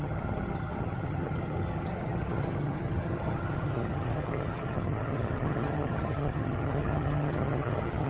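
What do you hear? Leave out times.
Ship's engine-room ventilation fans and machinery running: a steady low hum over a rushing air noise.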